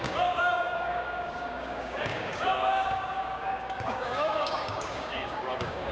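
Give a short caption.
Basketball game sounds on a hardwood gym court: a ball bouncing as it is dribbled and sneakers squeaking in short bursts, over the voices of players and spectators.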